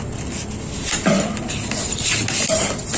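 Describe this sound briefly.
A sheet of paper being folded and creased by hand on a tabletop: scattered rustles, scrapes and light taps as the paper is turned and pressed flat along its folds.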